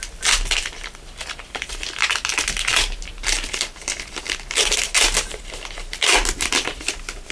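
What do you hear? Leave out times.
Plastic wrapper of a 2022 Topps Gypsy Queen baseball card pack crinkling as it is handled, in irregular bursts of crackling, with a few louder crackles.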